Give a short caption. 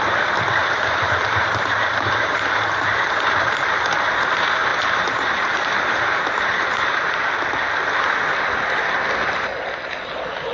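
HO-scale model trains running on the layout: the steady rolling of small metal wheels on the rails and the hum of the locomotive motors, dotted with light clicks from rail joints.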